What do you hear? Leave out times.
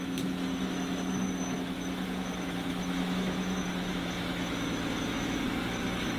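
The Mercedes-Benz F200 Imagination's 6-litre V12 running at low speed.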